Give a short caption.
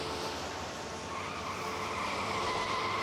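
Road traffic noise: a steady rush of passing vehicles that swells and eases.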